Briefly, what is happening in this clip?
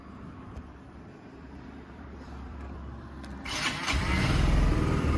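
Yamaha Vity 125 scooter's air-cooled, fuel-injected 125cc four-stroke single: a few faint clicks as it is switched on.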